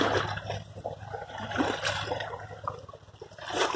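Fast-flowing river water rushing, with the river high and rough after a rise.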